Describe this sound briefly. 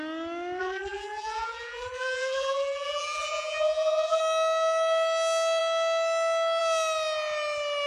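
Federal Signal STH-10A mechanical fire siren sounding its daily 6 PM blast.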